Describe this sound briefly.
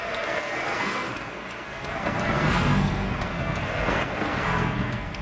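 Road traffic passing a parked car.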